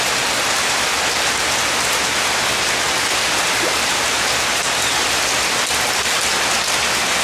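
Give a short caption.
Heavy tropical rain falling steadily on dense rainforest foliage and roofs, an even rushing hiss with scattered close drop hits.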